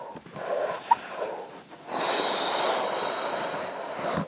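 Two long, breathy rushes of air right against the microphone, a person breathing out heavily: the first about a second and a half long, the second about two seconds.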